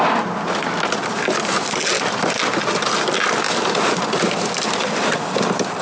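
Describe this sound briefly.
Unpacking an electric unicycle from its cardboard shipping box: foam inserts and plastic wrapping rustle and crackle, with scattered clicks and scrapes.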